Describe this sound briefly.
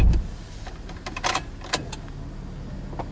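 Subaru Impreza hatchback being entered.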